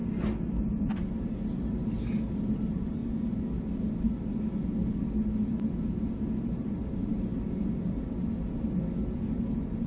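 Steady low rumble and hum of an airliner's jet engines at idle, heard inside the cabin as the aircraft taxis slowly.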